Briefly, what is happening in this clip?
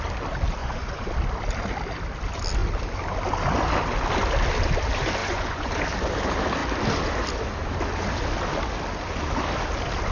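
Small sea waves washing against shore rocks, a steady rushing noise, with wind buffeting the microphone as a low rumble.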